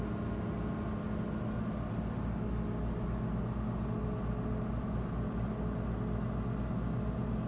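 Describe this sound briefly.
Tractor engine running steadily, powering a sawmill through its PTO.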